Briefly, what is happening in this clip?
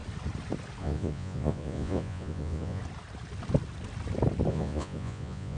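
Wind gusting across the microphone of a sailing canoe under way, an uneven low rumble, with small waves slapping and lapping against the hull.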